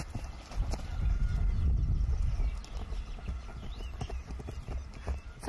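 Footsteps of several people running on grass, with irregular thuds and light knocks over a low rumble that is loudest from about a half to two seconds in.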